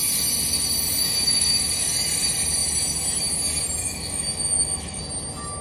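A train running on the rails with a steady rumble and a high, steady squeal from its wheels.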